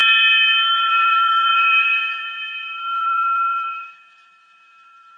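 Crystal triangle ringing after a strike, several clear high tones held together and slowly swelling and dipping in loudness. The ring fades away about four seconds in to a faint tail.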